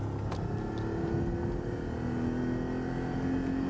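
Mercedes-Benz E320 wagon engine revving hard under full-throttle acceleration, heard from inside the cabin, its pitch climbing slowly in the second half, with a sharp click about half a second in. The car is running on fuel mixed with a whole bottle of Tide laundry detergent.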